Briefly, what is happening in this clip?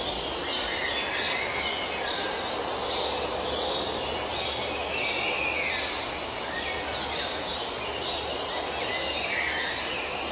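Nature ambience: many birds calling with short chirps and trills, scattered throughout, over a steady background hiss.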